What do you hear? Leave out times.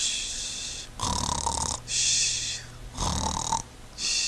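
Snoring.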